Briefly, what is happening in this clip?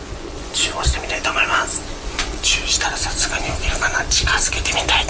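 A man whispering softly in short phrases close to the microphone, to wake a sleeping person gently.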